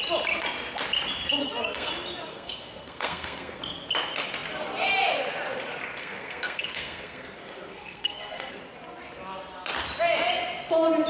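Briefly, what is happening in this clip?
Badminton rally: repeated sharp hits of rackets on the shuttlecock, short high squeaks, and players' brief calls and voices in a gymnasium hall.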